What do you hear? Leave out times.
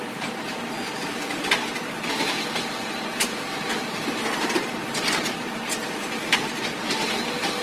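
Large office copier-printer with a paper finisher, starting up abruptly and running with a steady mechanical whir, faint hum tones and many irregular clicks and ticks from its paper-handling mechanism as it slowly works.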